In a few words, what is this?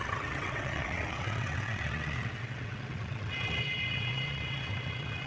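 tractor engine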